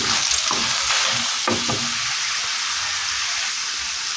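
Dried chiles de árbol and guajillo, with onion and garlic, sizzling steadily in oil in a frying pan over low heat, being lightly browned for salsa macha. A spoon stirs and knocks against the pan a few times in the first two seconds, then only the sizzle remains.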